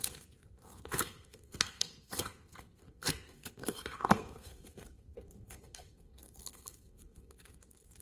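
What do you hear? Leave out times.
Soft modelling clay being pulled apart and squeezed by hand, together with the crinkling of the thin plastic moulds it sits in.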